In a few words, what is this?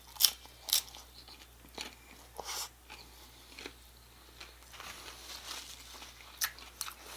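eating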